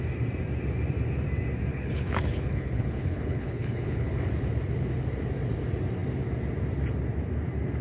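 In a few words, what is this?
rumble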